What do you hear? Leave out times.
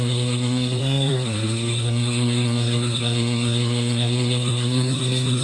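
Parrot AR.Drone quadcopter's four motors and propellers running steadily in flight, heard from on board, with a steady high whine; the pitch dips briefly and recovers several times as the motor speed changes.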